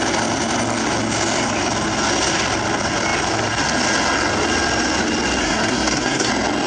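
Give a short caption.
Two Royal Navy AgustaWestland AW159 Wildcat helicopters flying past in close formation, their rotors and engines giving a loud, steady noise.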